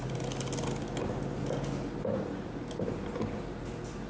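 Brass result carriage of a 19th-century Thomas de Colmar arithmometer being handled, with small metal clicks as it shifts and settles into place. A faint rapid ticking comes first, then about five separate clicks, the loudest a little over two seconds in.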